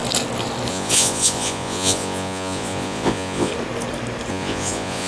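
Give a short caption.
Close-up eating sounds of a person biting into and chewing a piece of native chicken adobo held in the hands, heard as scattered short, sharp clicks.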